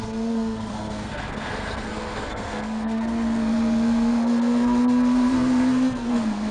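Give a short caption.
Peugeot 205 GTi race car's four-cylinder engine under hard acceleration, heard from inside the stripped cabin. Its note climbs steadily.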